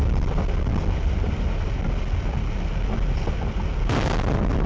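Steady low rumble of a vehicle driving on a wet road in rain. About four seconds in comes a sudden loud crash lasting about a second, as it hits a lorry that has cut across in front of it.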